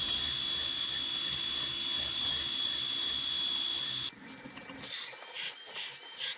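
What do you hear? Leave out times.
Handheld electric drill running.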